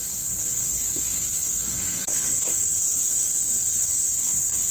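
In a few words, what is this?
insects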